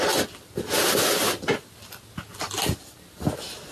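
Gift-wrapping paper crinkling and rustling faintly in several short bursts as a small wrapped gift is unwrapped by hand.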